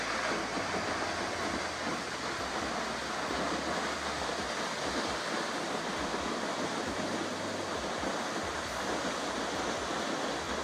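Nevada Fall, a large waterfall, pouring down a granite cliff: a loud, steady rush of falling water and spray with no break.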